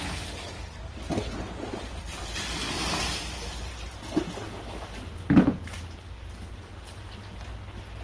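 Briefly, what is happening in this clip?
Water splashing and sloshing as a large hooked fish is handled at the pond's edge, in two surges of splashing with a few dull thumps.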